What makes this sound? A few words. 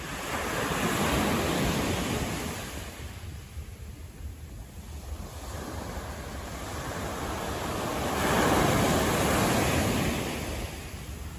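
traffic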